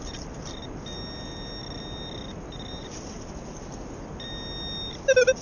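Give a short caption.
Minelab Equinox 600 metal detector giving a run of beeps at one steady pitch, first short ones.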